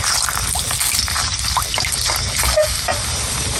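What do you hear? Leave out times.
Scattered clicks, taps and scrapes of cooking with a steel wok on a portable gas stove: an egg goes into the wok and is pushed about with a spatula.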